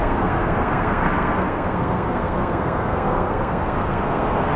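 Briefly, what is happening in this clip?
Steady hum of distant town traffic, an even wash of sound with no single event standing out.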